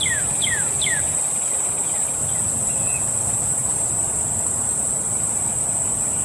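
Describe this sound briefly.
Northern cardinal singing three phrases, each a quick run of about six down-slurred whistles, over a steady high-pitched insect buzz.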